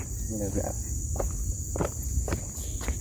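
Footsteps on a grassy dirt path, a few soft separate steps in the second half, over a steady high chirring of insects. A voice is heard faintly about half a second in.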